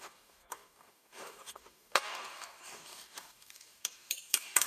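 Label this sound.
cordless drill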